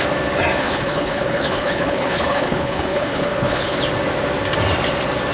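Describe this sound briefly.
Light handling of electrical wires.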